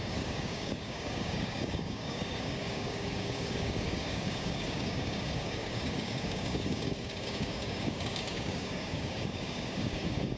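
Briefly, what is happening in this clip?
Freight train of Taki 1000 oil tank wagons hauled by a JR Freight EF210 electric locomotive pulling away slowly: continuous running noise of steel wheels on the rails.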